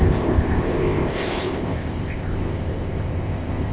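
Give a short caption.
Class 317 electric multiple unit heard from on board while running: continuous wheel-on-rail rumble under a steady hum.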